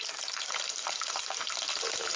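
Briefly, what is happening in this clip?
Garlic cloves frying in hot oil in an earthen clay pot: a steady loud sizzle with constant small crackles and pops.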